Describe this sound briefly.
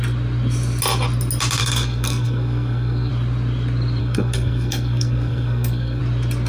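Small metal parts clinking against the robot's chassis and the worktable.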